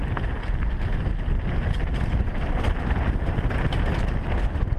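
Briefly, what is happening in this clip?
Wind buffeting a helmet-mounted camera's microphone as a downhill mountain bike runs fast over a dirt and gravel trail, with tyre rumble underneath. A few sharp knocks come through as the bike hits bumps.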